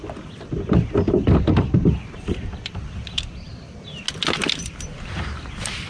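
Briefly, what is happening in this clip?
Clusters of bumps and knocks against a plastic fishing kayak as a hooked peacock bass is brought alongside and landed, followed later by a short clicking rattle of handled gear.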